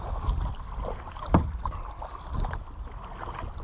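Kayak paddle strokes: the blades of a double-bladed paddle dipping and splashing in the water about once a second, one sharper splash about one and a half seconds in.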